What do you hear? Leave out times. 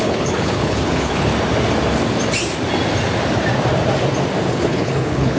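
Autorack freight cars rolling past close by: continuous noise of steel wheels running on the rails.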